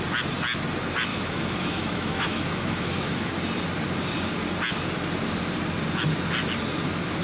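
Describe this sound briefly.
Nestling songbirds giving short, sharp begging calls now and then as they gape for food from a parent, over a steady, even chirping of insects.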